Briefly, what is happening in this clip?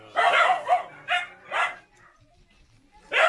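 Dogs barking: short, sharp barks and yaps in quick clusters, with a couple of brief pauses between them.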